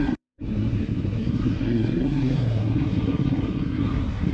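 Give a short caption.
CFMOTO 450MT parallel-twin engine running under way on a trail, its pitch rising and falling with throttle.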